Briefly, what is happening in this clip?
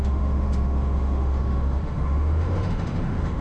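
Dump truck's engine running steadily at road speed, a loud low drone heard inside the cab along with road noise; the drone dips briefly a few times.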